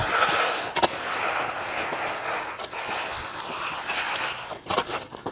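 Bull float sliding over a freshly poured, wet concrete slab: a breathy swishing scrape that swells and fades, with a couple of sharp clicks.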